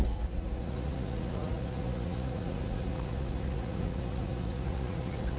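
Steady low hum of aquarium equipment, with a dull bump near the start.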